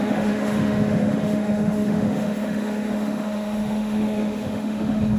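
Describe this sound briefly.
Tracked hydraulic excavator's diesel engine running steadily with a constant drone.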